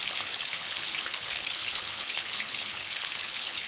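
Chicken drumsticks deep-frying in hot oil in a pan: a steady sizzle with dense, fine crackling.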